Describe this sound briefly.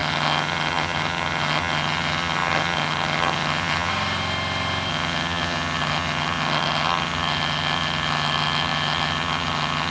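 Oshkosh M977 HEMTT's Detroit Diesel 8V92 two-stroke V8 running steadily while it drives the truck's hydraulic crane, with high steady whining tones over the engine note. The engine's note shifts a couple of times as the boom is worked.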